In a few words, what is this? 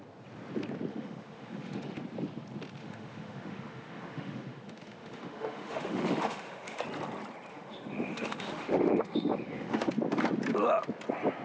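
fish splashing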